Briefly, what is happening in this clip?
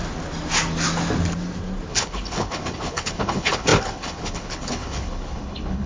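Scattered metal clicks and knocks from the handle of a hydraulic motorcycle lift being fitted and worked.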